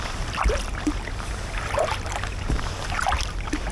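Double-bladed kayak paddle dipping into river water, with several short splashes and drips from the strokes over a low steady rumble.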